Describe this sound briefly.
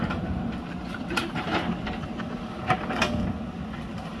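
JCB backhoe loader's diesel engine running steadily while the backhoe bucket works the soil, with several short sharp knocks from the digging.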